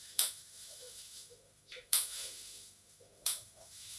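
Kitchen scissors snipping through boiled octopus: three sharp snips about a second and a half apart.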